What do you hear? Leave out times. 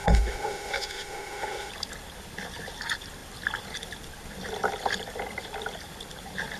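Kayak paddling on calm water: paddle blades dipping and water trickling and dripping off them in intermittent spells, with a few knocks against the kayak.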